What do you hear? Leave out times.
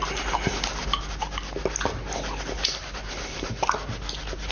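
Close-up wet licking on a clear glass saucer: the tongue sliding, smacking and squeaking on the glass in a dense, continuous run of small clicks. A colored pencil is scratching on paper at the same time.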